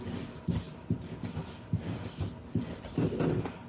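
Cardstock pieces handled and laid on a craft mat: a run of soft taps and paper rustles, loudest in a cluster about three seconds in.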